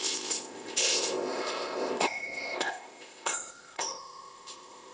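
Four light clinks of small hard objects starting about two seconds in, each followed by a short ringing tone, the last one ringing for about a second; before them, a hissing noise for about a second and a half.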